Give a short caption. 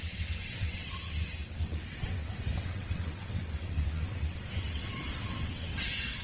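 Freight train of grain cars rolling past: a steady low rumble of steel wheels on rail with a high hiss that comes and goes and brief high wheel squeal.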